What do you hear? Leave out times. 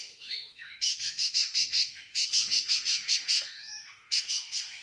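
A ciblek sawah prinia calling.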